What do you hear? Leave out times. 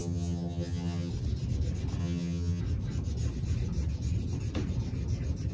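Felt-tip marker rubbing back and forth on paper as an area is colored in.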